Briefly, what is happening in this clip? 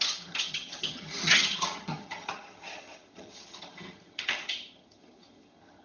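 Irregular clicks, rattles and rustles from handling a Morton Salt canister and a plastic measuring spoon while salt is poured out.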